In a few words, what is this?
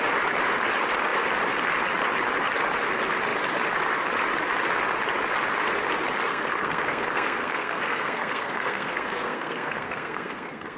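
applause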